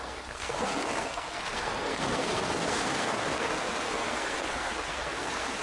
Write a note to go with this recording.
At the beach, Sound of the waves, Zoom H6 +Rode NT4